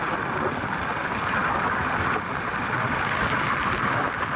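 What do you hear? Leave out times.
Motorcycle riding along at speed: the engine running steadily under a constant rush of wind over the microphone.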